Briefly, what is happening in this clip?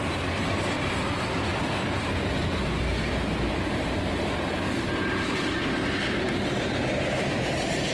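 Diesel-powered Union Pacific freight train passing: a deep locomotive rumble.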